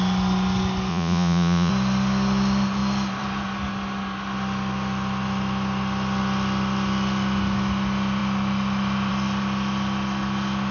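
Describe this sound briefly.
Cummins diesel engine in a Dodge Ram pulling hard under load on a chassis dyno.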